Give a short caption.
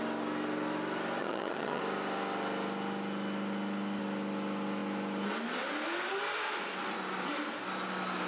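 LS V8 engine of a BMW E46 drift car running on a chassis dyno, held at a steady speed.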